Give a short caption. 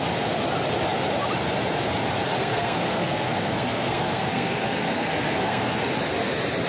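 Waterfall and stream water rushing, a steady unbroken wash of noise.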